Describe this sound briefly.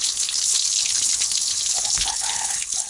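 Water running from an outdoor tap and splashing as it is caught in cupped hands and thrown onto a face. There are many small splashes and drips over a steady hiss of the running stream.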